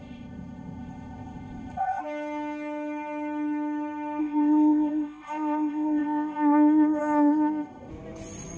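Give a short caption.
Electric multiple unit local train running.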